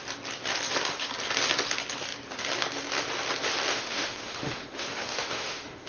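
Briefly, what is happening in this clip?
Plastic poly mailer bag crinkling and rustling in irregular bursts as it is pulled open by hand and its contents handled.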